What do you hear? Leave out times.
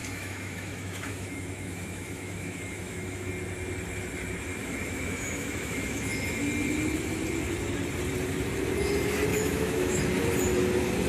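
JR West 115 series electric local train pulling away and accelerating past.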